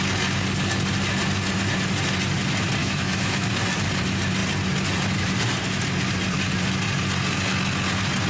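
A vehicle's engine running steadily while driving, with the rush of road and wind noise, heard from aboard. It is a constant low hum that doesn't change.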